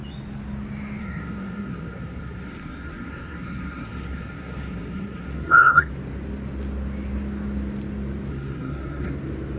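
Steady low hum in the background, with a single short whistled chirp that dips and then rises about five and a half seconds in.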